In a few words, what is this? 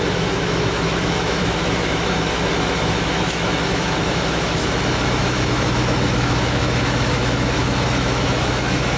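car engine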